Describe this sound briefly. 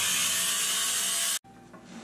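Handheld circular saw cutting 12 mm plywood, the motor running steadily under load with the blade chewing through the sheet.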